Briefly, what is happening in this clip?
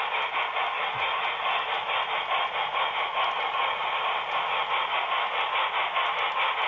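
HO-scale model train running on the layout track.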